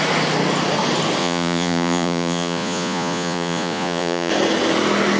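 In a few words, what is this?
vehicle engine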